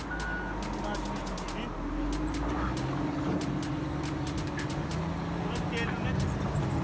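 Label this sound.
heavy machinery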